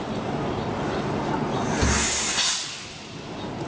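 Rumely OilPull tractor engine being turned over by hand at its flywheel, with a steady hiss and, about one and a half seconds in, a single low thump with a loud hissing puff.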